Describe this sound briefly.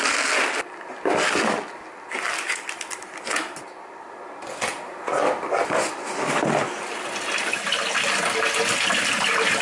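Short rustles and scrapes of paper and cardboard being handled, including a box cutter slitting the packing tape on a cardboard box.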